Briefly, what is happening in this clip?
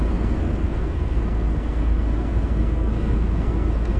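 Steady engine and road noise inside the cab of a 22-foot RV at highway speed: a loud, unbroken deep rumble.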